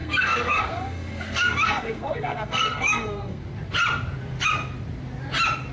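Small dog yelping and barking repeatedly while being handled: about ten short, high-pitched yelps, often in quick pairs.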